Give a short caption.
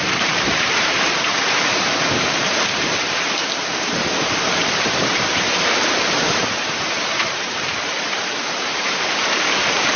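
Heavy rain pouring steadily during a thunderstorm.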